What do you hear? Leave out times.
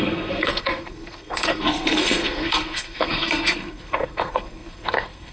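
Irregular metallic clicks and clinks of a hydraulic hose fitting and small parts being handled against a Volvo Penta SX Cobra sterndrive's gimbal housing, with some rustling between them.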